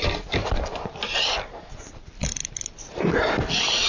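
Spinning reel and rod handling noises as a large pike is played on the line: scattered clicks and rustles, with a quick run of ticks about two and a half seconds in.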